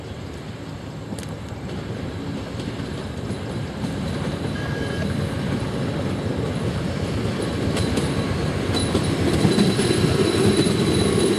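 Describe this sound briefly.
Passenger train of LRC coaches passing close by.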